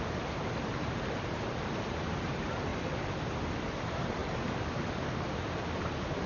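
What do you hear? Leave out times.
Water splashing steadily as many thin trickles and drips fall from a mossy rock overhang onto stones, an even hiss with no breaks.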